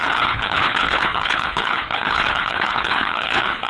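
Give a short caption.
Fire Gem ground fountain firework spraying sparks: a loud, steady hiss full of dense crackling pops. It starts suddenly and keeps going at full strength.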